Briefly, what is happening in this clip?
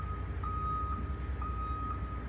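Caterpillar excavator's diesel engine running as the machine tracks down off a lowboy trailer.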